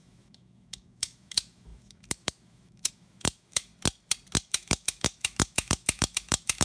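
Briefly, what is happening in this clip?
Smith & Wesson pre-Model 10 .38 Special revolver's action being cycled by hand, the hammer cocking and the cylinder clicking round: sharp metallic clicks.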